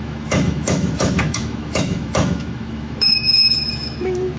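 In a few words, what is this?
hammer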